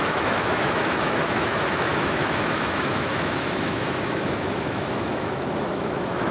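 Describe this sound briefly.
Ocean surf breaking and washing up over the sand: a steady rush that swells and eases slowly with the waves.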